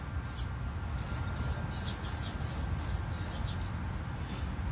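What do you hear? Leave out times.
Aerosol spray paint can hissing in many short bursts, one after another.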